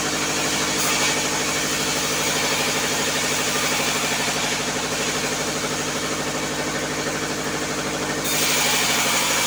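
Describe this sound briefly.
Engine-driven vertical bandsaw mill running steadily while it saws a log lengthwise. A loud hiss of the blade in the wood comes and goes as the log is pushed through, and the engine pitch dips slightly under load.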